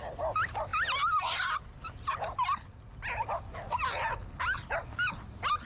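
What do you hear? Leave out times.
Small dogs barking and yapping over and over, short high barks coming in quick runs with brief lulls between them.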